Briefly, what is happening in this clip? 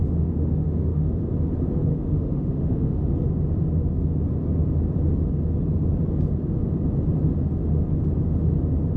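Steady cabin noise of an Airbus A320 in flight: an even, low drone of the engines and airflow with a faint steady hum, unchanging throughout.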